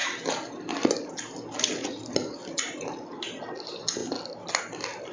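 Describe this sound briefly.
Close-up eating sounds of roast pork belly and chicken eaten by hand: chewing, quick irregular crunches and clicks, and wet mouth smacks.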